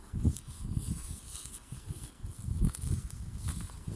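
Footsteps in flip-flops on the dirt and gravel bank of a ditch, with irregular low rumbles on the microphone and a few sharp clicks near the end.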